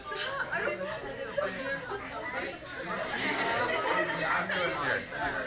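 Classroom chatter: many students talking over one another at once while working problems, with no single voice standing out. It grows louder about halfway through.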